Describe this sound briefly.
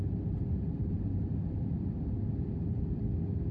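Cabin noise inside an Airbus A320 on approach, heard from a window seat over the wing: a steady low roar of airflow and its IAE V2527-A5 turbofan engines, with a constant hum running through it.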